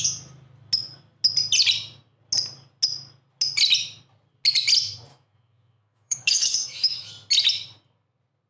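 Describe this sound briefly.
Lovebird giving repeated shrill chirps, short sharp calls coming in irregular clusters with brief gaps between them.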